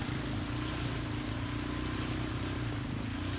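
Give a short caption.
Small dirt bike's engine running at a fairly steady low speed on a trail ride, heard from the bike itself.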